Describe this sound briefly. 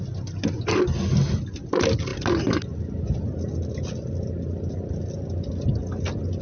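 Handling fishing gear in a small wooden boat.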